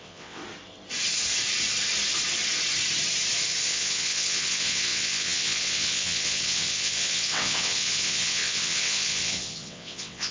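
Steady rushing noise that starts abruptly about a second in and dies away near the end, with one sharp knock about two-thirds of the way through and a few small clicks after the noise stops.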